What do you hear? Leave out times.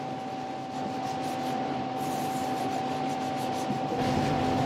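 A dry paper towel rubbing back and forth over a wooden fence, wiping and smearing wet wood glue squeeze-out, with a steady hum behind it.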